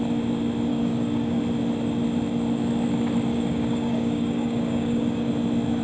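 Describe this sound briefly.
Steady electrical hum.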